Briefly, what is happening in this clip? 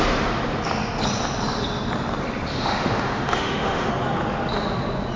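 Table tennis rally sounds in a hall.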